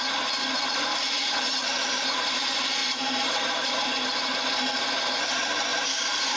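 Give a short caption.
Bandsaw running and cutting a slot through a plywood blank, a steady, unbroken sawing sound.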